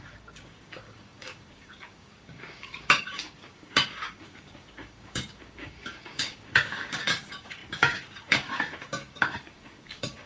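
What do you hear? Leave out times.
Metal forks, spoons and knives clinking and scraping on ceramic dinner plates as two people eat, in irregular quick clicks that bunch into busier stretches.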